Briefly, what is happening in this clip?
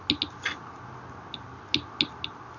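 Stylus tip tapping and clicking on an iPad's glass screen during handwriting: a string of about fifteen faint, irregular ticks.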